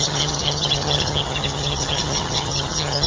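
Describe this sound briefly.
Reed warblers singing: a continuous, fast, repetitive chattering of short notes with no real break, over a steady low hum.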